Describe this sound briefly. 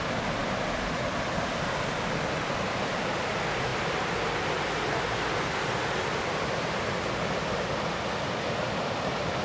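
Smith River rushing over rocky rapids: a steady, even rush of white water.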